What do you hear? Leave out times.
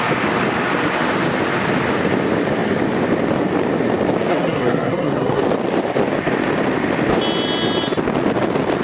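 Steady running noise of a moving train heard through an open window, with wind buffeting the microphone.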